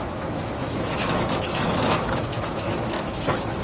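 Open-top rail trolley running along the track: a steady rumble with rattling clicks and clatter from the wheels and car body on the rails.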